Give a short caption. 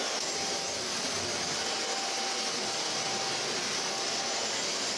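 Vacuum cleaner running steadily: a constant rush of airflow with a steady motor whine above it.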